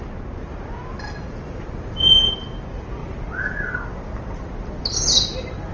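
Parrots calling in a zoo aviary. There is a short steady whistle about two seconds in, a lower call that rises and falls near four seconds, and a high call sliding down in pitch a little after five seconds, which is the loudest, all over a faint hiss.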